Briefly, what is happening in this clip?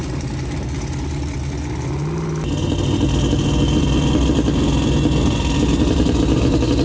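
Twin-turbo Chevy Nova drag car's engine running.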